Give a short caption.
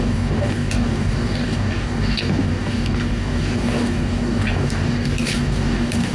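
Close-miked chewing of Napoleon cake, soft cream and flaky puff-pastry crumbs, with scattered small crackles and clicks at irregular times over a steady low hum.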